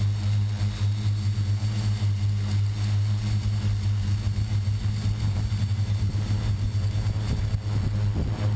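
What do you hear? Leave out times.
Xaircraft X650 quadcopter's electric motors and propellers humming steadily as it hovers, heard from a camera mounted on the craft itself.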